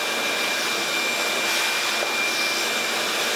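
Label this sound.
shop vacuum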